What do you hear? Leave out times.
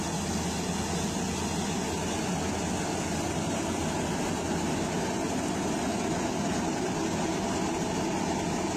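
Kartar 4000 combine harvester running under load as it cuts and threshes a mustard crop: a steady, dense engine and machinery drone.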